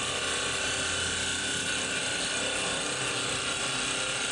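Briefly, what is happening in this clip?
CNC wood-turning lathe cutting a spinning wooden table leg: a steady machine whine over the continuous hiss of the cutter shaving wood.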